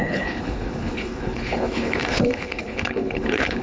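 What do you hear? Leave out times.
Steady room background noise.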